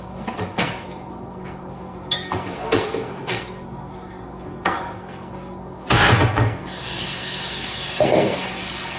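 Light knocks and clatter, a loud thump about five and a half seconds in, then a kitchen tap running steadily, filling a bowl with water, with another knock shortly after.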